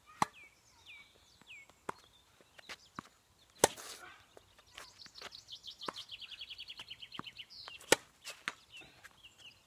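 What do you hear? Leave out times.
A tennis rally: sharp pops of rackets striking the ball and the ball bouncing on the hard court.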